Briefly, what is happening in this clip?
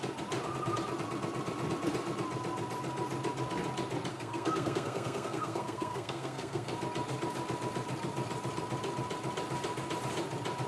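CNY E900 computerized embroidery machine stitching, freshly oiled: rapid needle strokes over a steady motor whine.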